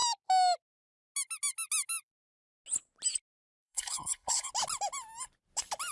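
Squeaky dog toy squeezed over and over: short, high, wavering squeaks come in clusters, first two single squeaks, then quick runs of several, with brief silences between the clusters.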